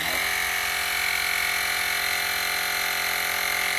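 LEXIN battery-powered portable tire inflator running, its small compressor pumping air into a car tire: a steady buzzing hum that cuts in suddenly and holds an even pitch.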